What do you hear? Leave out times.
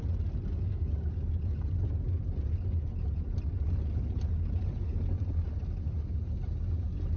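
Steady rumble of a car driving on a dirt track, heard inside the cabin.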